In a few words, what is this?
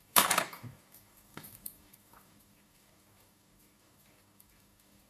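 watch repair handling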